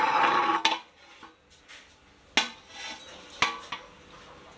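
A metal cooking pot and its lid being handled as the finished curry is taken off the stove. A loud scraping rattle in the first second ends in a click, then two sharp clanks ring briefly about a second apart, past the middle.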